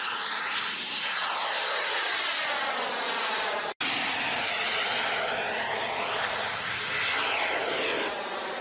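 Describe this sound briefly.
Turbine of a radio-controlled Carf Model Viper Jet, an 18 kg KingTech, running at speed with a high whine and a rush of air as the model flies past.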